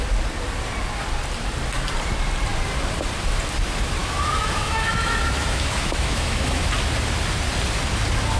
Stari Grad, rain falling on a fish-pond - P.Hektorovic's villa
echo of voices, rain, an ass; a fish-pond surrounded by arcades in the garden of the loveliest villa on the island, 16th century
Croatia, 28 August 1996